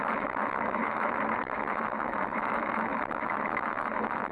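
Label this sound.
bicycle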